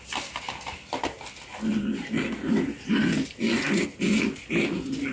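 Cocker spaniels growling in play: a run of short, low growls, about two or three a second, starting about two seconds in, after a few faint clicks.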